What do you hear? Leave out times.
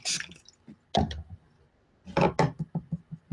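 Spray bottle misting water onto drying watercolor paper to re-wet it: a quick run of short spritzes.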